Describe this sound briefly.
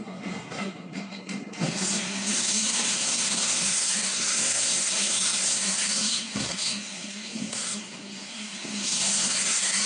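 Welding steel profile legs onto a stainless-steel washing-machine drum.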